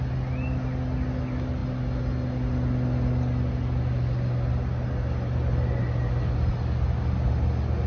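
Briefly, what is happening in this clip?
Diesel locomotive engine rumbling steadily.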